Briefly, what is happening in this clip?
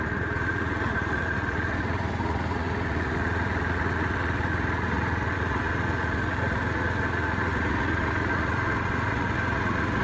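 Motorcycle engine running steadily as the bike cruises along at an even pace.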